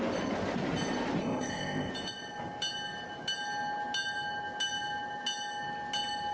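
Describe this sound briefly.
Locomotive 8218's horn sounds two blasts.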